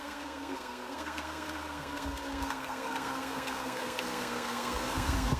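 Remote-controlled four-propeller stainless-steel net-pulling boat running toward the shore, its motors giving a steady whine that wavers slightly in pitch. It gets louder as the boat comes closer, with a low rumble swelling near the end.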